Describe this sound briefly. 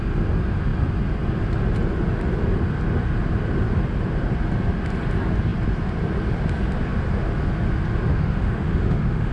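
Steady in-flight cabin noise of an Airbus A380, a low, even drone of engines and airflow heard inside the cabin, with a faint steady hum running through it.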